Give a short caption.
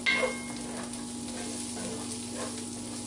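Chopped onions and garlic sizzling in olive oil in a cast iron skillet, stirred with a wooden spoon.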